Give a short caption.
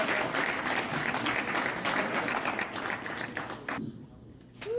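Audience applauding and clapping.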